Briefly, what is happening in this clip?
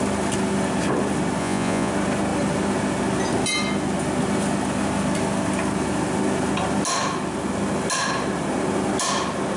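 Scattered metallic clinks and knocks as a steel torque converter and its fixture are handled and set into a lathe chuck, over a steady machine hum.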